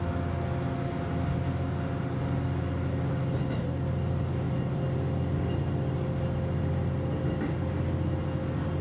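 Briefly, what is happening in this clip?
KiHa 183 series diesel railcar's engines running under power.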